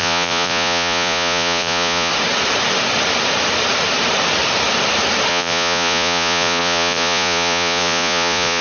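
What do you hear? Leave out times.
Mountain waterfall pouring into a rock pool.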